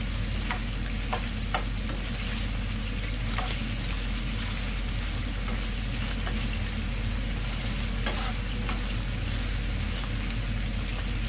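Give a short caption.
Pork chunks sizzling as they fry in a nonstick frying pan, stirred with a metal spoon.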